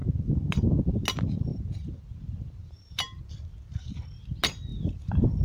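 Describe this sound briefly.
Wind buffeting the microphone in uneven gusts.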